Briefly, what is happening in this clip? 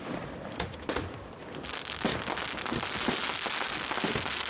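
Aerial firework shells bursting: many sharp bangs in quick succession.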